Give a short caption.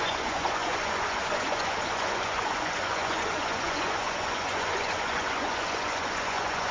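A shallow river flowing and trickling over stones: a steady, even rush of water.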